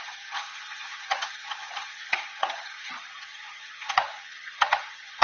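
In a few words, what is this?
frying food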